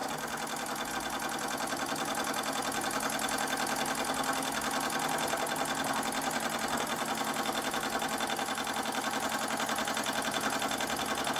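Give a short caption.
Empire B-43 model steam engine running steadily under good steam pressure, its cylinder and flywheel making a fast, even beat.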